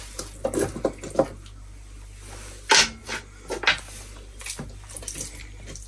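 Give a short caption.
Pieces of shank bone set one by one into the bottom of an empty metal cooking pot: a few sharp knocks.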